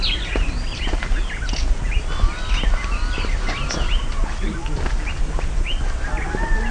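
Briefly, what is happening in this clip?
Many small birds chirping and calling over and over, with the walker's footsteps crunching on a dirt road and a steady low rumble underneath.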